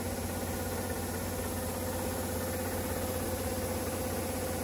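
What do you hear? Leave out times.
Kubota ER470 combine harvester's diesel engine running steadily while its unloading auger pours threshed rice into a grain bag; a steady low drone.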